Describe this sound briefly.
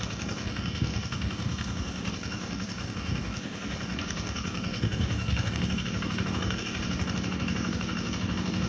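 Two-wheel hand tractor's single-cylinder diesel engine running steadily while it plows a flooded rice paddy.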